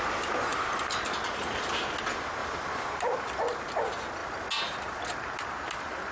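Scattered sharp knocks and clatter from people working on a rubble pile, with three short barks or yelps from a search-and-rescue dog about three seconds in and two sharp knocks near the end.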